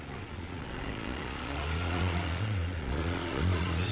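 A motorbike engine running close by, its low hum growing slowly louder, over a haze of street noise.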